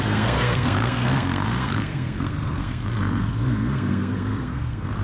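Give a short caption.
Yamaha YZ250F four-stroke single-cylinder enduro bike engine under load, its revs rising and falling continually as the throttle is worked through the test.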